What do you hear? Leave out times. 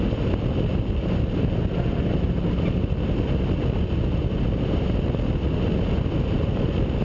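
2003 Honda Accord Type S's 2.4-litre four-cylinder engine, with short ram intake and custom exhaust, driven hard on track.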